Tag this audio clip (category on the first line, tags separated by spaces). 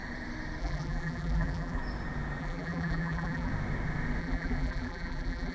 Soundscapes > Nature
phenological-recording nature sound-installation